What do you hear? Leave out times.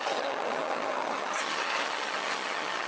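Hydraulic guillotine shearing machine running.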